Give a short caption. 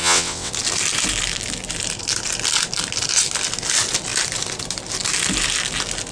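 Foil wrappers of hockey card packs crinkling as they are torn open and emptied by hand.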